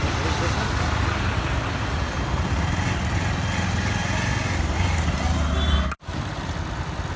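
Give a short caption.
Motorcycle riding through traffic: a steady rush of wind on the microphone over a low engine rumble.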